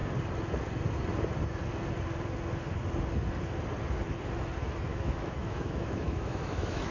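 Wind buffeting the microphone over low road rumble from a vehicle travelling fast along a paved highway, with a faint steady hum for a few seconds about half a second in.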